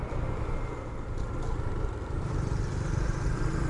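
Motorcycle engine running at road speed with a steady hum and road and wind noise; the engine note grows louder a little over two seconds in.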